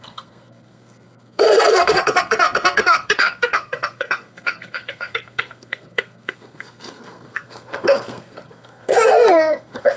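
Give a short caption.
Toddler girl laughing.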